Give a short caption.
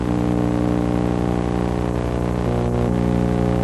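Steady electrical hum with a stack of evenly spaced overtones, unchanging in pitch, with a few faint ticks; no sound from the filmed scene itself is heard.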